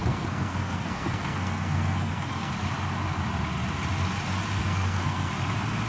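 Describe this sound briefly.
Kubota DC-70 combine harvester's diesel engine running steadily under load while it cuts and threshes ripe rice, a constant low drone with a noisy mechanical hiss over it.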